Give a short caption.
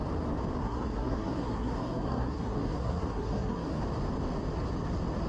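Dirt bike engine running hard at speed, with a steady rush of wind and tyre noise.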